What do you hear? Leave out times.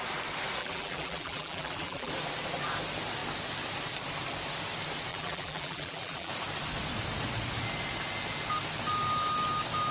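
Heavy thunderstorm rain pouring down steadily in an even, unbroken hiss.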